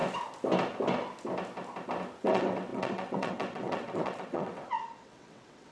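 Dry-erase marker writing on a whiteboard: a string of squeaky, scratchy strokes, ending with one short high squeak about five seconds in.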